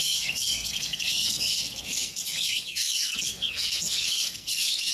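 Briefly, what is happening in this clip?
A large flock of budgerigars chirping and chattering continuously, many birds at once.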